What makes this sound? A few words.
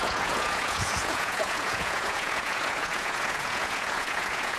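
audience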